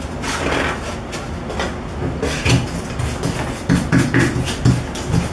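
Stiff stencil brush rubbed and dabbed on a plastic tray to work off excess paint: a series of soft, irregular scratchy strokes with a few light taps.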